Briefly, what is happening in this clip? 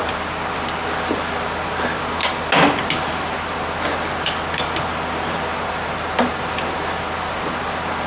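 Click-type torque wrench ratcheting jack plate bracket bolts tight, in short scattered runs of clicks, the wrench being brought to its 50 foot-pound setting.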